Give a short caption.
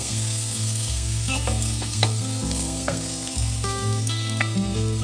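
Red onions and green bell peppers sizzling as they are stir-fried in hot oil in a stainless steel wok. A wooden spatula scrapes and clicks against the metal as it tosses them.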